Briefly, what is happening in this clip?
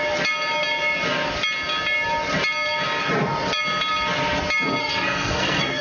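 A steam locomotive moving slowly, hissing steam, with repeated exhaust chuffs and clanks from the running gear.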